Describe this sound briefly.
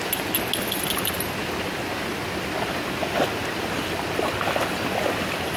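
A puppy splashing and thrashing about in shallow water.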